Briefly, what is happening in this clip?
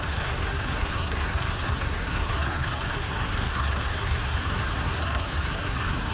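Lavatory service truck's engine idling steadily.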